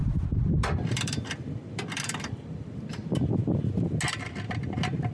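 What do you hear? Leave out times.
Metal clinks and clicks from bolts, a steel evap canister relocation bracket and a ratchet wrench as the bracket is fitted and tightened to a Jeep Wrangler's frame.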